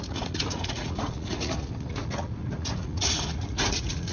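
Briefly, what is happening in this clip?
Irregular small clicks and taps of parts and tools being handled under the truck.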